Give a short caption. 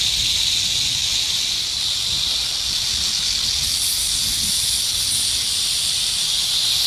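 Snakes hissing: a continuous, layered hiss.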